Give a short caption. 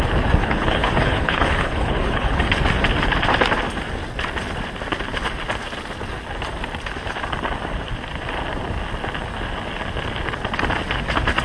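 Wind rush on the microphone of a mountain bike riding fast down a dirt singletrack, with tyre noise on the dirt and small rattles and knocks from the bike over bumps.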